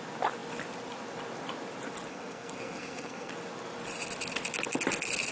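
Cocker spaniel licking herself while grooming: a few faint wet licks, then a quick run of wet licking and mouth clicks from about three and a half seconds in until near the end, the loudest part.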